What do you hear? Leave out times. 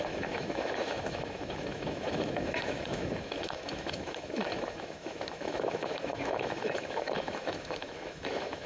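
Mountain bike ridden fast over dirt singletrack, heard from a camera mounted on the bike or rider: tyre noise on dirt with scattered knocks and rattles from the bike over roots and bumps.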